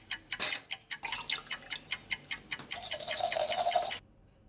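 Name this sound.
clock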